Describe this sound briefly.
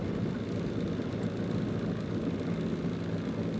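Outboard motor of a small boat running steadily, an even engine hum with no change in speed.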